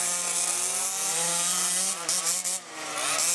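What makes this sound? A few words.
RC car engine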